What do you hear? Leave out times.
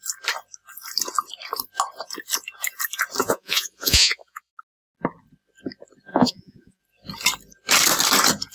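A bare hand squeezing and working a crumbly, oily mixture of butter, sugar and eggs in a glazed clay dish: irregular squelching and crackling.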